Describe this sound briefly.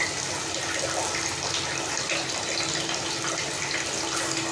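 Chakuli pitha batter sizzling on a hot flat pan over a gas burner: a steady hiss with scattered small crackles as the thin rice-and-black-gram crepe cooks.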